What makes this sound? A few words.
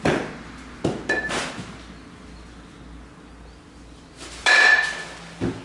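baseball bat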